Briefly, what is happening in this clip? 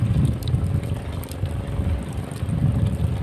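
Wind buffeting the microphone in gusts.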